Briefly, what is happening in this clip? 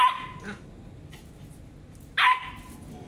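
Dog barking in play.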